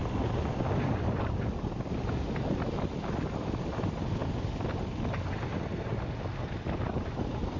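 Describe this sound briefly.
Motorcycle riding at speed: wind rushing over the camera's microphone, with the bike's engine running steadily beneath it.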